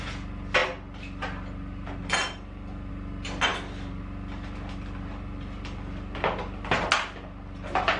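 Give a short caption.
A clear plastic case being opened and steel mounting brackets and bolts handled on a wooden workbench: scattered clicks, snaps and metallic clinks, over a steady low hum.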